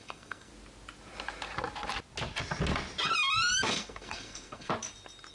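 A door being opened: knocks and thuds, with a wavering high creak in the middle, then a few light clicks.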